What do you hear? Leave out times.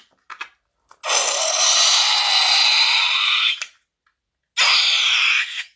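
Balloon squealing as air is let out through its neck, stretched and pinched between the fingers, while slime squirts out of it. A loud, high wavering screech in four long stretches with short breaks between.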